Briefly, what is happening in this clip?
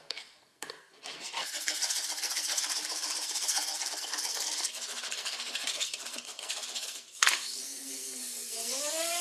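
Small handheld rotary tool cutting into a thin metal rod, its motor whine wavering and gliding up and down in pitch as the load changes. A steady hissing noise comes before it.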